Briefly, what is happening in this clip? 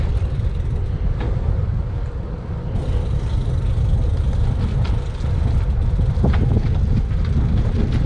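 Riding sound of a Surly Cross Check steel bicycle, picked up by a bike-mounted GoPro: a steady low rumble of tyres rolling on asphalt and wind over the camera, with scattered clicks and rattles from the bike.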